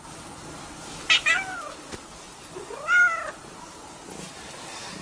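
A domestic cat meowing twice: a short meow, then a longer one that rises and falls in pitch. A few sharp clicks follow.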